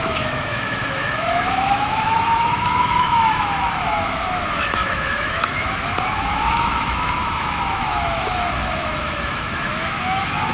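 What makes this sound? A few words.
siren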